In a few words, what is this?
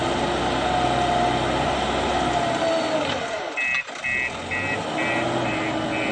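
backhoe loader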